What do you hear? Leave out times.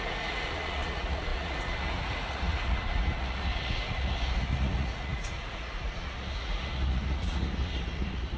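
Boeing 747-400F's four jet engines running as it comes in to land: a steady rumbling roar with a faint whine over it. The noise dips.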